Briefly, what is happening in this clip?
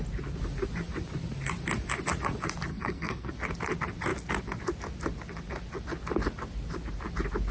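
Guinea pigs nibbling and chewing a slice of banana with its peel on: a quick, irregular run of small clicks.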